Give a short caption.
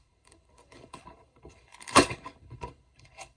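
A cardboard advent calendar being opened by hand: a run of small clicks and scrapes of cardboard and packaging.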